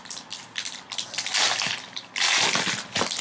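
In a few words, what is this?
card pack wrapper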